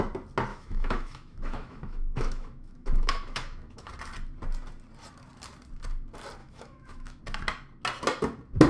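Foil hockey-card packs crinkling and rustling as they are handled, with clicks and knocks of the metal tin they come out of. The sounds come in short irregular bursts, the loudest about eight and a half seconds in.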